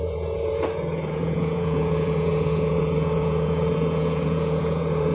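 John Deere excavator's diesel engine running at a steady speed, with a steady whine above the engine note.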